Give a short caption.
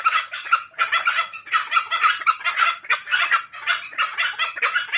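Green junglefowl calling without a break: a loud, dense, fast chatter of short calls. The title takes this for the birds' characteristic call when they are in breeding condition at night.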